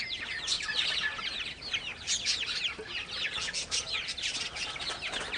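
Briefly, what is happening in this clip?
Birds in a pigeon loft: a dense run of short, high chirps and calls, with a few lower curving calls among them.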